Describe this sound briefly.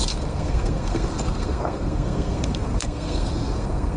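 Steady low rumble of wind on the microphone, with a few sharp clicks from a baitcasting reel being handled.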